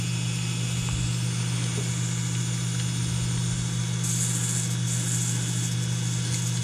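Motor and gearing of a Heljan Class 35 Hymek model locomotive running on the bench, powered through crocodile clips to the wheel contacts: a steady low hum. About four and a half seconds in, a scraping hiss joins for about two seconds as a screwdriver works at weathering powder and grease inside the bogie.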